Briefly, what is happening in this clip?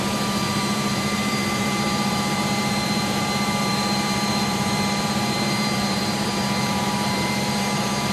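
UH-60A Black Hawk helicopter running on the ground, heard from under its turning main rotor: a loud, steady rush of rotor and turbine noise with a strong low hum and several steady high whines from the engines.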